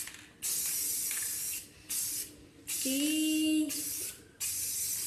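Aerosol spray-paint can spraying in four or five short hissing bursts with brief pauses between them.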